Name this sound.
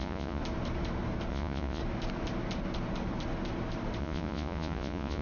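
ticking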